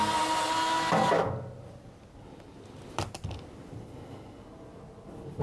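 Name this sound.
cordless drill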